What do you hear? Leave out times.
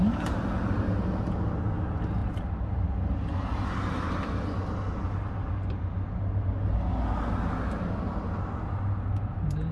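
Plastic wiring-harness connectors and loose wires being handled and plugged together, with a few light clicks, over a steady low hum and slow swells of vehicle noise.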